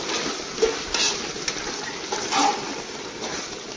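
A metal spoon stirring a vegetable curry in a large metal cooking pot, scraping against the pot a few times over the steady sizzle of the cooking food.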